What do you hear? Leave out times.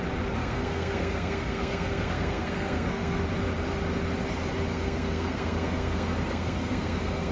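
Car driving at a steady speed through a road tunnel: a continuous low engine and tyre rumble with a steady drone.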